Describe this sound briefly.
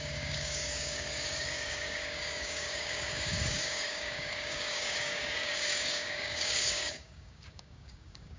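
A pressure washer's foam cannon spraying foam onto a car with a steady hiss, with the washer's motor humming underneath.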